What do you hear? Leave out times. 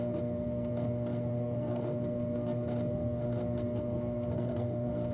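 Steady electrical hum at a low, even level, with faint light ticks now and then.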